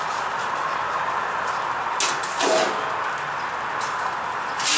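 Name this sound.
smoker door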